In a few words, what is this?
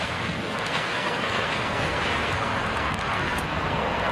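jet engine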